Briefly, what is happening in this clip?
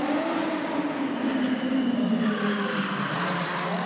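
Audi Sport Quattro S1 rally car's turbocharged five-cylinder engine revving up and down hard as the car drifts.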